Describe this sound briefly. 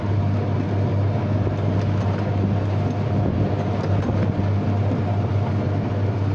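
Automatic soap packing machine running.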